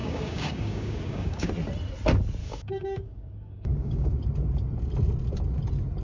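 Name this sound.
car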